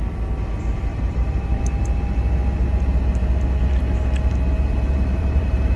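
MaxxFan roof vent fan in a pop-up camper running steadily at a middle speed setting: a constant low hum with a faint steady whine above it, and a few light ticks.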